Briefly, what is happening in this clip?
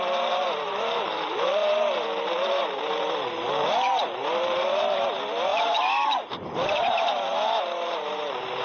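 The brushless motors and propellers of a 5-inch FPV racing quadcopter (Hypetrain Botgrinder motors, HQProp Ethix S4 props), heard from the drone's onboard camera: a steady buzzing whine whose pitch constantly rises and falls as the throttle changes.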